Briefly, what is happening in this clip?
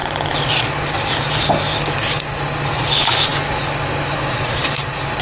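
Paper lobby cards handled by hand.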